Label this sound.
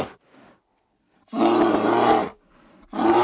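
animal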